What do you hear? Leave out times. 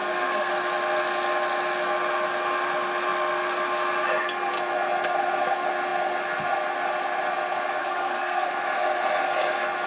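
Wood lathe motor running with a steady whir while a cloth is rubbed against the spinning spalted cherry goblet to apply friction polish.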